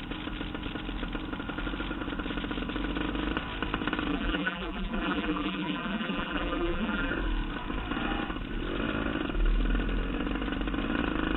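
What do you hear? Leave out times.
Dirt bike engine running as the bike is ridden along a sandy trail, its pitch rising and falling as the rider works the throttle, with wind rumbling on the helmet-mounted microphone.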